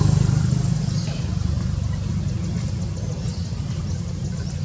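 Motor vehicle engine running with a steady low hum that fades over the few seconds.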